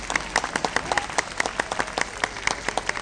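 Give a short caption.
Audience applauding, with sharp individual claps close at hand standing out over the wider applause.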